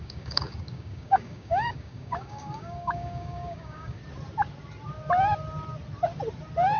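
A grey francolin giving soft, short calls: a run of brief notes, some rising, some held as short flat whistles, the loudest about six and a half seconds in. Faint clicks fall between the calls.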